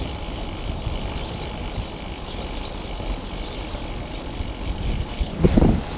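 Wind and rolling noise rumbling steadily on a bicycle-mounted GoPro's microphone, with a few faint high chirps in the middle. Near the end the wind starts buffeting the microphone in loud gusts.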